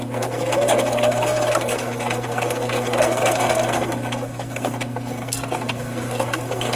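Domestic electric sewing machine running steadily, its needle stitching at a fast, even rate over a motor hum as it sews a fabric border down onto a terry towel.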